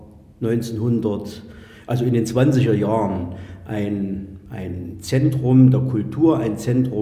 probstzella - haus des volkes
Produktion: Deutschlandradio Kultur/Norddeutscher Rundfunk 2009